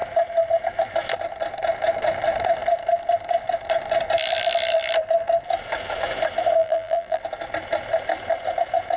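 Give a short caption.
Steady motor hum heard underwater, pulsing quickly and evenly.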